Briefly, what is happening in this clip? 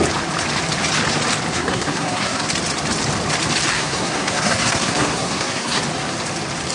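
Chevy 4x4 pickup driving slowly along a stony dirt trail: a steady hiss of tyre and road noise with many small scattered crackles from the tyres rolling over gravel and grass.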